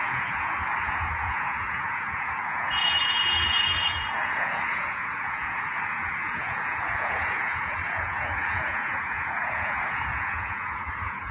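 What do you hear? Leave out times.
Outdoor animal ambience.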